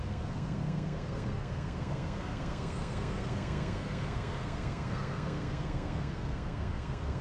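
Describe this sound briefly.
Steady street traffic noise from cars and motorcycles running along a busy road, with no single vehicle standing out.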